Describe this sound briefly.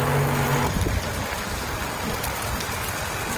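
Bicycle riding along a paved trail.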